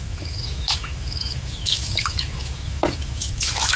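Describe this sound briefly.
Hands groping through shallow muddy water and soft mud: scattered small wet squelches and drips, with a few louder sloshes spread through.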